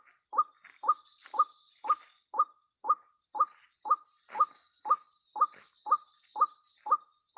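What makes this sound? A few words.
waterhen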